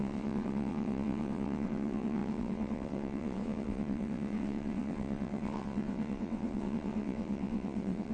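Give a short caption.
Passenger train running along the line, heard from its rear: a steady, loud hum with rolling wheel and rail noise and a few faint clicks.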